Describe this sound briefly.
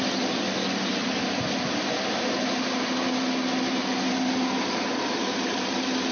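A boat's engine idling: a steady, low, even drone.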